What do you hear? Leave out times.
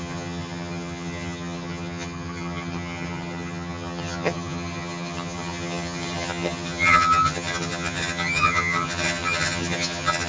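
Boat engine idling steadily with a low, even hum.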